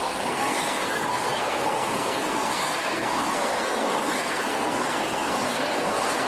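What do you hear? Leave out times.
Double-stack intermodal container train passing at about 70 mph. Steel wheels on the rails make a steady, loud rush, broken by repeated clicks as the wheels cross the rail joints.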